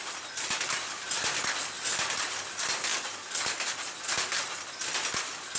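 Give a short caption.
Power loom running at speed, a steady rhythmic clatter of sharp clacks from the shuttle and beating mechanism with each pick.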